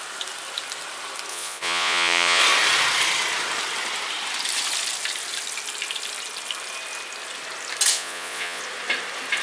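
Hot oil sizzling steadily as dough fries, the sound changing abruptly about two seconds in. A few sharp clicks sound in the second half.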